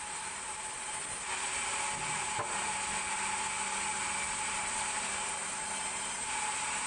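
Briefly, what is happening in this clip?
Large vertical sawmill band saw running with a steady high whine while its blade rips a thick wooden slab; the cutting noise eases off briefly a few times as the slab is fed and repositioned.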